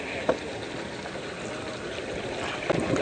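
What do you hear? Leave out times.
Water trickling and lapping around a canoe as it is paddled.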